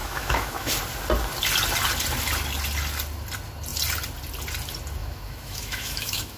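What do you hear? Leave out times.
Water poured into a pot of chicken pieces that have simmered in their own juices, in two pours, with a wooden spoon knocking in the pot.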